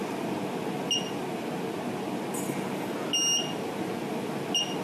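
Manson SDC-6203 car power adapter's low-battery warning beeper: four high-pitched beeps, long and short in turn, about every one and a half seconds. It warns that the supply voltage has sagged to about 11.5 V under a heavy current draw. A steady low hum runs underneath.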